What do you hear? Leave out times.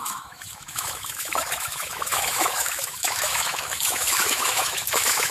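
Shallow muddy water splashing and sloshing in irregular bursts as hands grab at a large fish struggling in it.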